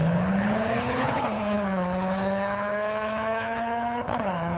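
Car engine at full throttle accelerating down a drag strip: its pitch climbs, then drops at an upshift about one and a half seconds in, climbs slowly again, and drops at a second upshift with a sharp click about four seconds in.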